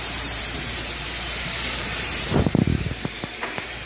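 A steady high hiss. About two and a half seconds in, it is broken by a quick cluster of sharp clicks and knocks that thin out over the next second.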